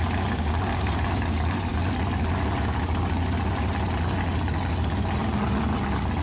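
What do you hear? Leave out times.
Nitrous drag-race Ford Thunderbird's engine idling loud and lumpy.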